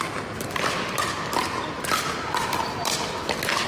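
Pickleball paddles hitting the hard plastic ball: irregular sharp pops, about two or three a second, in a large hall.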